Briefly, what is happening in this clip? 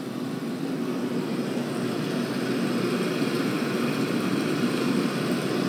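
Played-back sound example from a climate-data sonification listening test.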